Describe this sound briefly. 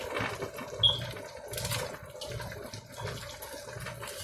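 Seafood-boil broth bubbling in a large stockpot on a gas burner, a faint steady boiling with a low hum underneath. A few faint knocks come through.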